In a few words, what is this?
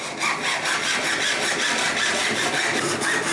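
hacksaw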